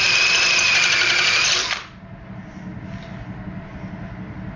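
DeWalt cordless drill running flat out with a steady high whine for about two seconds as it drills into steel angle, then stopping abruptly. A quieter low steady hum carries on after it.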